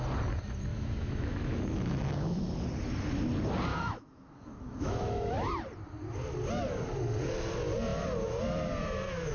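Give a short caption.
FPV quadcopter's electric motors and propellers whining, the pitch rising and falling with the throttle over a steady rush of wind and propeller wash.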